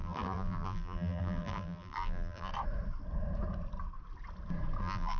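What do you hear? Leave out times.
Scattered clicks, knocks and scrapes of gloved hands and a tool handling a speared fish on a boat's fiberglass deck, over a steady low rumble.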